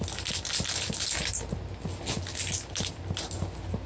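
Small plastic bags of diamond-painting drills (resin beads) being handled, crinkling with many light clicks. Denser for the first second and a half, then fainter.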